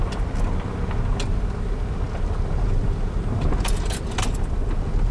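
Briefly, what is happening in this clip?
Vehicle driving slowly on an unpaved track, heard from inside the cab.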